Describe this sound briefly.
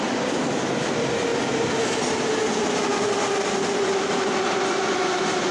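Moscow metro train pulling into the station and running past along the platform, a loud steady rumble of wheels on rail. Its motor whine falls slowly in pitch as the train slows.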